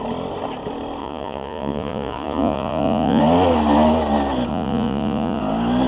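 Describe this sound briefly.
Off-road dirt bike engine running while the bike is ridden, its revs rising and falling with the throttle.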